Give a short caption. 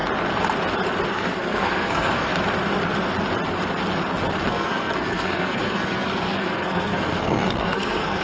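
Heavy rain on a moving kei van and its tyres hissing on the wet road, heard from inside the cabin as a steady rushing noise over a low hum.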